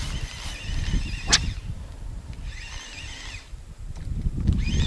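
Wind rumbling on the microphone, with an animal call repeated three times, each a wavering, rising-and-falling cry about a second long, and one sharp click about one and a half seconds in.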